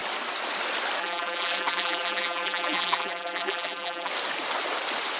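Shallow, fast-flowing river rushing and rippling over its bed: a steady rush of running water.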